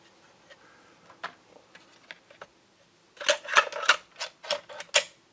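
Plastic clicks and taps from a Darex Drill Doctor 750SP drill-bit chuck being handled and lined up in the sharpener's port. A few faint ticks come first, then a quick run of about a dozen sharp clicks in the second half.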